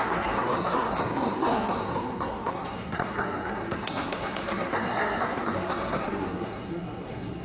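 Scattered clapping from a small audience in a hall, thinning out and fading away.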